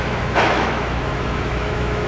Ln., Yuanshan Rd., Zhonghe Dist. - Construction Sound
Building site, Construction Sound
Sony Hi-MD MZ-RH1 +Sony ECM-MS907
16 February, 17:59